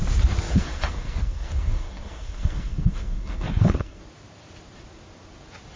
Body Fall Drop Sit Down on Sofa Bed
Falling Landing Body Hit Fall Soft